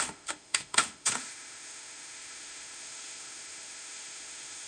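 Tascam 424 Mk II cassette transport: about five sharp clicks and clunks in the first second and a half as its keys are pressed and the mechanism changes mode, then a faint steady whir as the tape rewinds.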